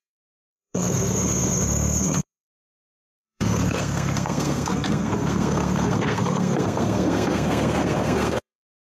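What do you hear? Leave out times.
Vehicle engine running steadily, with wind noise on the microphone, heard in short pieces broken by abrupt cuts to dead silence.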